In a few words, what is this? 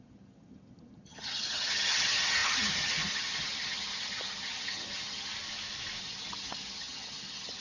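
running water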